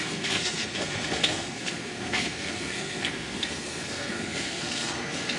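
Dry-erase marker strokes on a whiteboard: a few faint, short scratches over steady room noise with a low hum.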